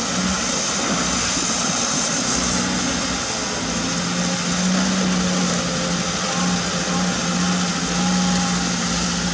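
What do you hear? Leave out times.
Caterpillar 320D2 GC excavator's diesel engine running steadily under working load, with a strong steady low hum and a wash of hydraulic and mechanical noise above it.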